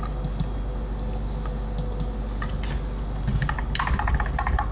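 Computer keyboard typing: a few scattered key clicks, then from about two-thirds of the way in a fast run of keystrokes, several a second.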